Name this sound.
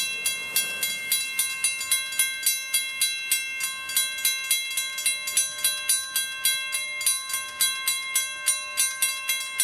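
crossing bell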